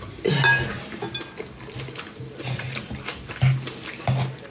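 Metal fork clinking and scraping in a salad bowl as food is picked up: a handful of short, sharp clicks at irregular intervals.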